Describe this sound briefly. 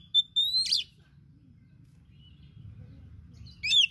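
Male oriental magpie-robin singing.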